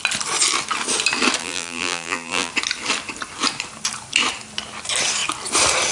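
Close-up eating sounds: a person chewing instant ramen noodles eaten with chopsticks from a small bowl, with many short mouth clicks and a longer slurp about five and a half seconds in.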